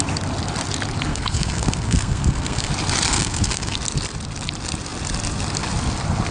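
Wind buffeting the microphone, a steady low rumble, with scattered light taps and a brief rustling rush about three seconds in.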